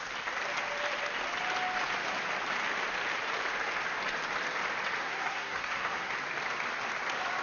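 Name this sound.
applause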